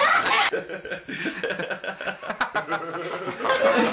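People chuckling and laughing. About a second in, the laughter stops and for a few seconds there is only a faint crackling, like a plastic snack bag rustling as a dog eats with her head inside it. Near the end the laughter starts again.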